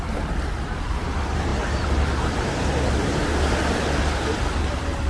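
Small waves washing onto a sandy beach at the water's edge, over a steady low wind rumble on the microphone.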